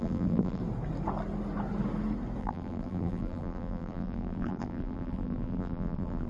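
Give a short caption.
Jet ski engine running steadily, with water splashing and wind on the microphone.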